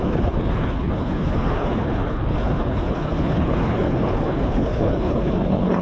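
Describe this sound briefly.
Steady wind rush and road noise while riding a motor scooter, heard from the handlebars.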